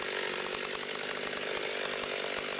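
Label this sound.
chainsaw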